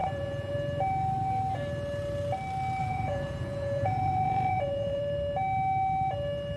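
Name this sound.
crossing alarm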